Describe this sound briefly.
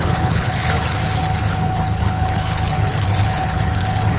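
Small electric drum coffee roaster running with a steady hum and a thin steady whine, while green coffee beans are poured into its hopper with a hiss, strongest as the pour begins.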